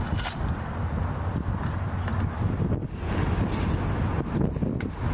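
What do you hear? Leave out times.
Steady outdoor noise of road traffic and wind rumble on the microphone, broken by frequent short scrapes and clicks of shovels cutting into soil and dumping it into plastic buckets.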